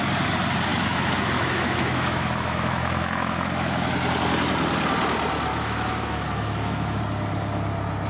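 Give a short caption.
Diesel dump truck engine running under load.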